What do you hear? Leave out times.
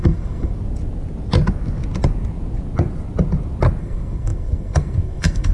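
Irregular plastic clicks and light knocks from hands working a drain hose and its plastic clamp on a dishwasher's sump and drain pump.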